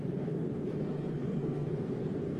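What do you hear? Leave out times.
Steady drone inside the cabin of an Airbus A220 during the climb after takeoff: its Pratt & Whitney PW1500G geared turbofans and the rushing air blend into an even, deep rumble that holds one level throughout.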